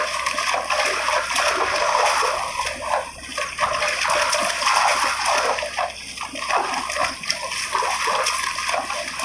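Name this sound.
stream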